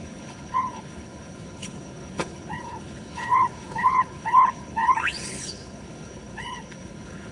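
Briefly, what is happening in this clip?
Young macaque crying.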